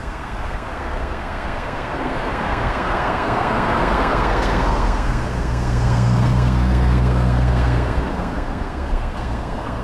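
Street traffic: a vehicle passes, loudest about three and a half seconds in, followed by a low steady engine hum for about three seconds that then cuts out.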